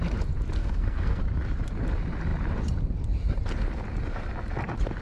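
Wind buffeting the microphone over the rumble of a mountain bike rolling fast down a loose gravel trail, with scattered clicks and rattles from stones and the bike.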